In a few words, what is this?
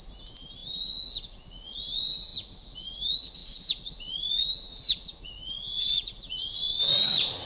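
bald eaglet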